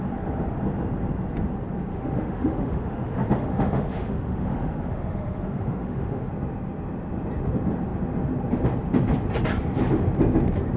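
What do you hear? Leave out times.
JR East 209 series 2100-subseries electric train heard from inside the car, running with a steady rumble and repeated clacks of the wheels over rail joints.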